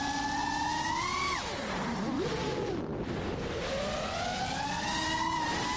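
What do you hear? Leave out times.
FPV racing quadcopter's brushless motors whining with propeller wash.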